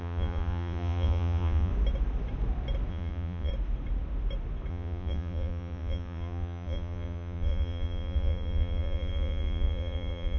Causeway Bay traffic 2022-05-03 21.17.14 T011 In1
Standing between Sogo and 美珍香 in Causeway Bay, Hong Kong. Recorded with Sennheiser AMBEO Smart Headset.
Hong-Kong, Binaural, field-recording